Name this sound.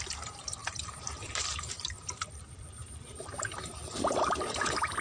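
mud splashing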